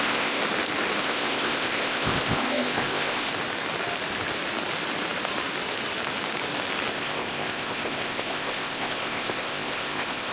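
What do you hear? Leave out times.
Steady, even wash of water noise from heavy rain and swollen, churning muddy floodwater rushing past.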